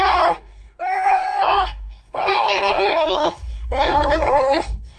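High-pitched human laughter in four loud bursts, each about a second long, with short pauses between them.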